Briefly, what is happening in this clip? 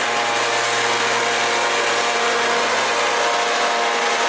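Small engine of a motorized backpack mist-blower sprayer running steadily at an even pitch.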